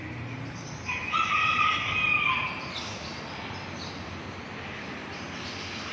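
A rooster crowing once, a single call that starts about a second in and is held for about two seconds, over steady outdoor background noise.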